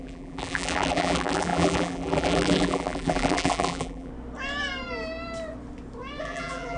Goss - Grove, Boulder, CO, USA - Dinner Time